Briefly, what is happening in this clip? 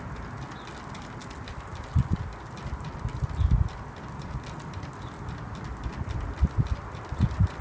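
A thin wooden stick stirring pH 4 calibration buffer powder into water in a clear plastic cup: faint light ticks of the stick against the cup over a steady low background noise.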